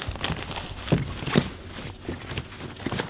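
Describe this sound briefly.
Rustling and crinkling of an iKamper roof-top tent's canvas as it is pushed and tucked into the folded hard shell, with scattered knocks and clicks from hands against the shell and its frame.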